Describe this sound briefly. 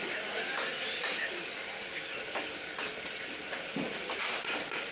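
Heavy knife chopping a large catfish into pieces on a wooden log chopping block.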